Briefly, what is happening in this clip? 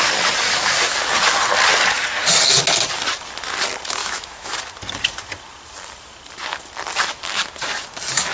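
Boots crunching over snow and a wheelbarrow of firewood being pushed.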